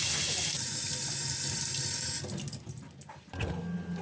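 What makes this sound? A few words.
water tap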